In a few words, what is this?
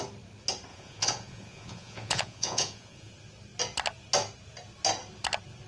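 roasting chapati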